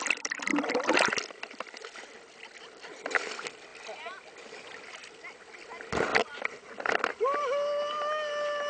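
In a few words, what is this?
water splash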